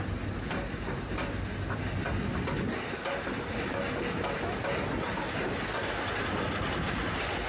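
Goldhofer multi-axle modular trailer hauling a heavy load and rolling very slowly: a steady low rumble with frequent sharp clicks and clanks.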